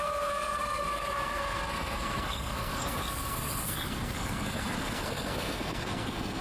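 BNSF double-stack container train passing close by. A whine from the passing locomotive falls slightly and fades out about three and a half seconds in, leaving the steady rumble and clatter of the container well cars' wheels on the rails.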